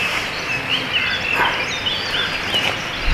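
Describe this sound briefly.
A hooked tench splashing at the pond's surface while being played.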